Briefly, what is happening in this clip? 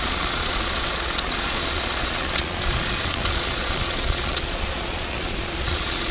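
Insects buzzing steadily at a high pitch over a faint low rumble from the distant, approaching Loram rail grinder.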